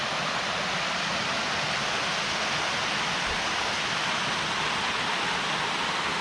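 Steady, even rush of fast-flowing mountain water, a stream or cascade close by.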